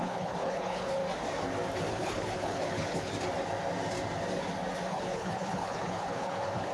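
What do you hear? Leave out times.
Passenger train running along the line, heard from inside a carriage.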